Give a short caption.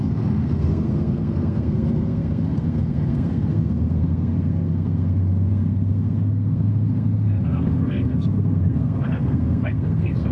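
Steady low rumble of vehicle engines running nearby.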